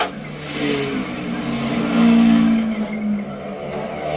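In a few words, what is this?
vehicle engine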